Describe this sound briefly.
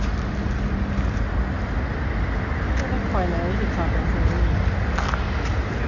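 Steady low rumble of distant jet airliners' engines taxiing and waiting at the airport.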